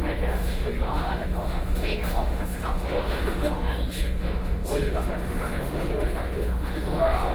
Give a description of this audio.
at McDonald's, High school students in dialogue, Sony PCM D50 + Soundman OKM II